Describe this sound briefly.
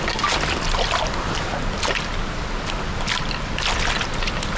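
Shallow stream running over rocks.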